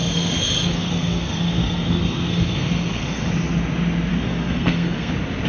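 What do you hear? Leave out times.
Double-deck commuter train rolling past with a steady low locomotive engine hum and the rumble of its wheels.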